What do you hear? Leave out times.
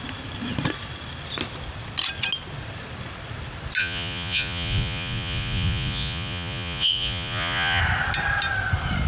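Metal spoon clinking against a glass jar in a series of sharp taps as eggs are scooped out.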